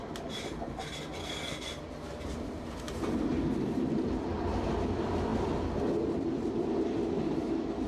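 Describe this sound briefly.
A tram running along its rails, heard on board: a steady rumble of wheels on track that grows louder as it picks up speed.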